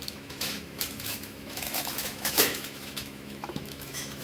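Plastic packaging crinkling and rustling as the wrapped surprise bags are pulled out of a Barbie Color Reveal tube, in short irregular crackles with a louder one about two seconds in, over a faint steady hum.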